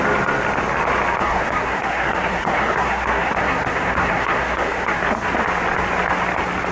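Audience applause, with distinct, evenly spaced claps about three a second over the steady clapping of the crowd.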